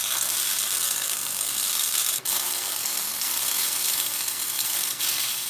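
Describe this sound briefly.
Millermatic 252 MIG welder running a long weld bead on an axle's inner C gusset: a steady crackling hiss of the arc.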